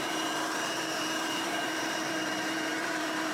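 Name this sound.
vacuum cleaner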